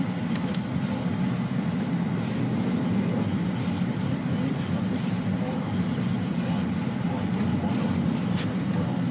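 Steady low road and engine noise inside the cabin of a Jeep Liberty driving slowly on a snow-covered road, with a few faint ticks scattered through.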